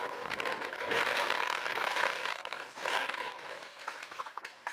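Paintball player dashing to a bunker with a camera mounted on the marker: loud rustling and jostling for about three and a half seconds, full of sharp clicks and knocks, then a few scattered clicks.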